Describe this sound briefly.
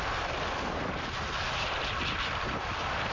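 Wind rushing over the microphone of a skier moving at speed, with Black Crows Atris skis scraping on hard-packed groomed snow, the hiss rising and falling with each turn.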